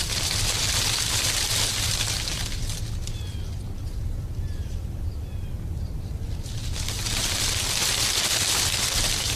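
Wind gusting through tree leaves, the leaves rustling in two swells: one at the start and a stronger one about eight seconds in.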